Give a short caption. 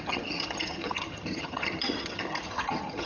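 Close-up eating sounds: a man slurping and chewing stewed cow hoof and rice, with wooden chopsticks clicking against a ceramic bowl.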